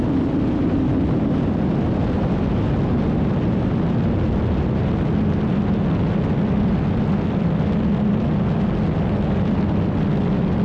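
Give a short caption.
Kawasaki Z1000 R's inline-four engine running hard in sixth gear at around 200 km/h, under heavy wind rush. The engine note holds steady.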